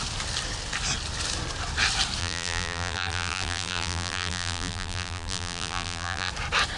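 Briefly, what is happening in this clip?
A dog rolling on its back in dry leaf litter, the leaves crackling and rustling in many short bursts while the dog pants.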